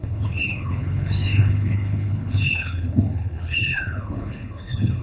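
A string of about five high, arching kitten meows, roughly one a second, played back through computer speakers to prank the kitten at the desk.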